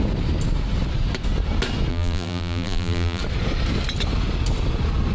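Metal tools and parts of a dismantled tractor starter motor clinking and tapping as they are handled on a workbench, over a steady low rumble.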